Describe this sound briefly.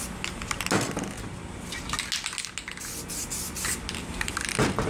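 Aerosol spray paint cans hissing in bursts.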